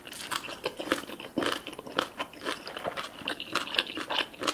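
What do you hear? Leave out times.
Chewing a mouthful of spicy green papaya salad, with many crisp crunches of the shredded papaya.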